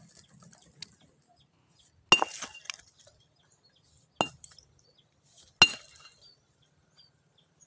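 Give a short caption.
A small sledgehammer strikes a large stone again and again, breaking it up. Each blow is a sharp metallic clink with a short ring.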